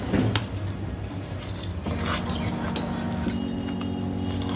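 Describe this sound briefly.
Perforated steel ladle stirring a thick chicken and broccoli gravy in a stainless steel pot, the wet mixing broken by a few sharp clinks and scrapes of metal on the pot.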